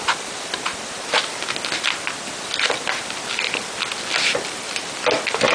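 A square of origami paper being folded by hand along the diagonal into a triangle: faint, scattered crinkles and taps of the paper under the fingers, with a louder cluster near the end as the fold is pressed flat.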